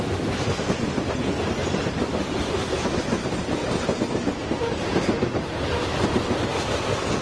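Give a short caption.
Freight train of steel coal hopper cars rolling past close by: a steady rumble of wheels on rail, with clusters of clacks repeating as each car's wheelsets cross the rail joints.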